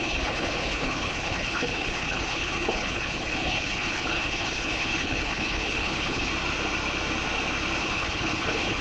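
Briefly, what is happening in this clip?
A shower running: a steady hiss of spraying water on an old film soundtrack.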